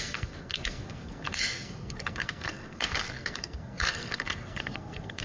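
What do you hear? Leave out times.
A die-cast model car being handled: irregular clicks, taps and knocks as it is turned over in the hands, its wheels spun and its parts moved.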